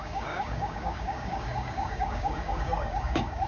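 Cleaver chopping goat meat on a wooden block, with two sharp chops near the end. Under it runs a fast, evenly repeating chirp, about four a second, over a low rumble.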